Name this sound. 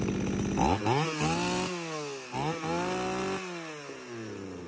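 chainsaw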